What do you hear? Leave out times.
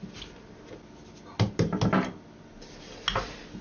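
Wooden rolling pin handled on a worktop.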